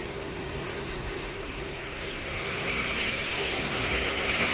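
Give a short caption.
Steady background noise of a workplace.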